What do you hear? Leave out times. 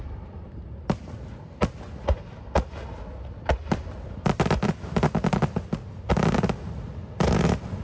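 Starmine fireworks barrage.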